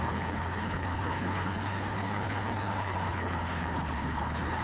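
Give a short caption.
Quarter midget's single-cylinder Briggs & Stratton Animal four-stroke engine running at race speed, heard on board. It runs loud and steady.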